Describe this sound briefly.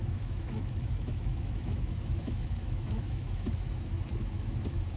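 Steady low rumble inside a car cabin while driving on a rain-soaked freeway: tyres on the wet road, with rain hitting the windshield.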